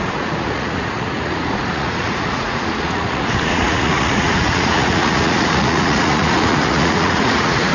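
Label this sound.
ocean surf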